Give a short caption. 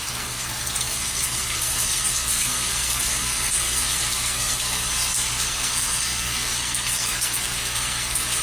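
Water trickling and bubbling steadily in a Tetra Waterfall Globe aquarium, with many small bubble pops and ticks, over a low steady hum.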